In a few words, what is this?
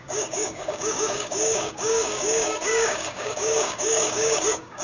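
servo motor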